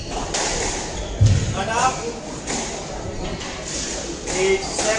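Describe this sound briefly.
Squash rally: the ball cracks off rackets and thuds against the court walls in an irregular run of sharp hits, with short squeaks from court shoes on the wooden floor between them.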